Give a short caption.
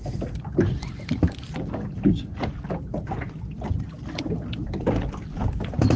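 Irregular knocks and clatter of gear being handled aboard a small fishing boat, over a low rumble.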